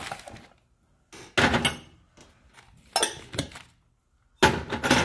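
Small metal toy pots, pans and lids from an antique tin toy stove set clattering and clinking against each other and the table as they are handled and set down, in four short bursts.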